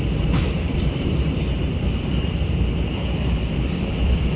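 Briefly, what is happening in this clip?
Steady low rumble of a passenger train running along the track, heard from inside the carriage, with a few light clicks.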